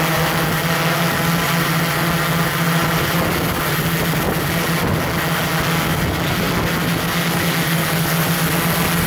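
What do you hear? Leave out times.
Multirotor drone's electric motors and propellers humming steadily, heard up close from the camera carried on the drone.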